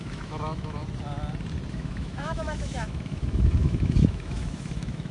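Wind buffeting an outdoor microphone, a low rumble with stronger gusts about three and a half seconds in, with faint distant voices now and then.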